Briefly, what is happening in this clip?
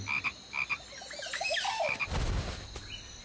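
Frog croaking, mixed with tissue paper crinkling and rustling in short bursts.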